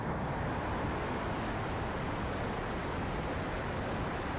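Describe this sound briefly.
Steady rushing air noise and ducted-fan whine from an E-flite Viper 70mm EDF jet in flight, recorded onboard.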